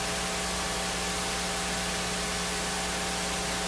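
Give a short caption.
Steady hiss with a low electrical hum, the background noise of the microphone and sound-system chain while no one speaks.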